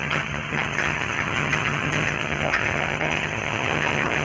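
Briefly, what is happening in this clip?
Heavy rain mixed with hail pelting down: a steady downpour hiss with many sharp clicks and knocks of hailstones striking the wet paving.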